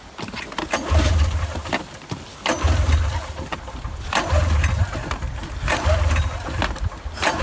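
Arctic Cat snowmobile being pull-started: the recoil cord is yanked about five times, roughly every second and a half, each pull giving a sharp click and a brief low churn of the engine turning over. The engine does not catch, failing to start after the crash.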